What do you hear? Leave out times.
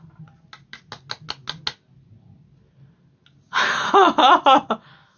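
A quick run of about seven light clicks.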